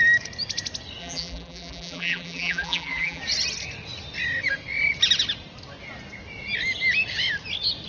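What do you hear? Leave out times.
Common blackbird singing: quick, overlapping chirps and whistled notes that run on almost without a pause.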